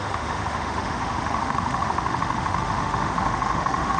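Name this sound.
truck engine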